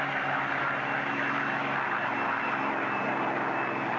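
Propeller aircraft engine droning steadily, its pitch shifting slightly partway through.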